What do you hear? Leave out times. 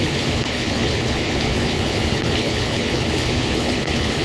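Steady rain falling at night.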